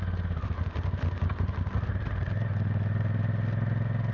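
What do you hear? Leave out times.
Honda Varadero XL1000's V-twin engine running under way, its pitch and level stepping up and down with throttle and gear changes.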